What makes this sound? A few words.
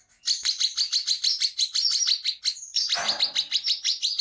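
sunbird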